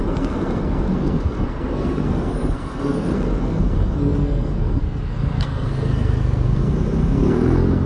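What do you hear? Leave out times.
Steady low rumble and road noise of a ride on a Segway Ninebot ES4 electric scooter with solid tyres through city traffic.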